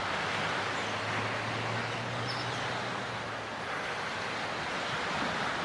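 Steady wash of small waves on the bay shore, swelling and easing slowly, with two brief, faint high bird chirps.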